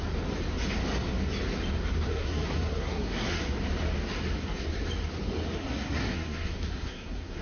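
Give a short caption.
Freight train tank cars rolling past on the rails.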